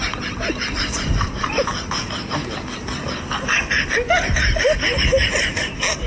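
A person laughing in a quick run of breathy, snickering bursts, getting louder about three and a half seconds in.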